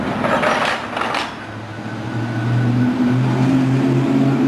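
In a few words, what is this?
cable car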